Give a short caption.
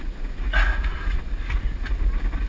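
Steady low rumble of wind and handling noise on a body-worn camera's microphone.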